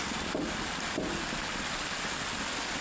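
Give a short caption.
Vegetables sizzling in a metal roasting pan over a wood fire: a steady hiss.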